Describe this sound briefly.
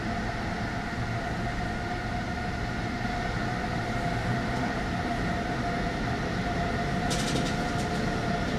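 Electric whine of a DB Class 101 locomotive's Adtranz/ABB MICAS-S GTO traction inverter and motors, heard from the neighbouring coach as the train pulls away and gathers speed.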